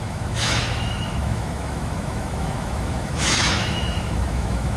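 Two short hisses of air, about three seconds apart, each with a faint whistle trailing off, over a steady low rumble.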